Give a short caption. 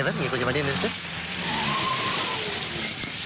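A car pulling up to a stop.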